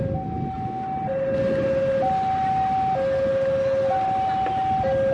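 Railway level-crossing warning alarm sounding its two-tone signal, a higher and a lower tone taking turns about once a second, warning that a train is approaching. A low rumble runs underneath.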